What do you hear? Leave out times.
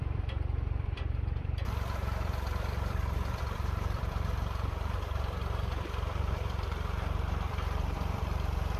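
Farm tractor engine running steadily as the tractor drives over a rough dirt track, with a few light clicks and knocks over the engine.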